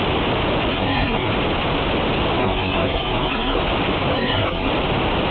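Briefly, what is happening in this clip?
Loud, steady hiss with no tone or rhythm in it.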